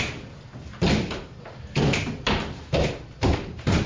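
Sharp percussive hits in a loose rhythm, about one a second with quick extra hits between, each ringing briefly in the room.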